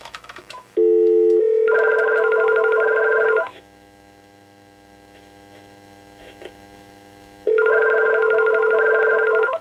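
Vtech 6773 cordless phone sounding a telephone tone over its speaker: a few button clicks and a short beep, then a steady two-second tone that repeats about four seconds later, in the on-off rhythm of a ringback tone. A low electrical hum runs between the tones.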